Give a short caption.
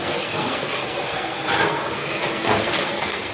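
Wooden spoon stirring a simmering giant-taro mash in a metal wok, the wet mixture bubbling.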